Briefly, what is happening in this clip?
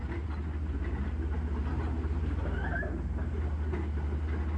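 Komatsu PC130 hydraulic excavator's diesel engine running steadily with a deep, rapid throb, over the rush of river rapids.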